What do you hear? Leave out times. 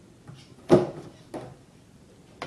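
Skateboard on a concrete garage floor: the urethane wheels roll with a low rumble, broken several times by sharp clacks and slaps as the board pops, lands and hits the floor.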